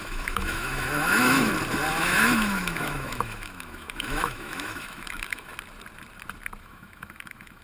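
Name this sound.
ATV engine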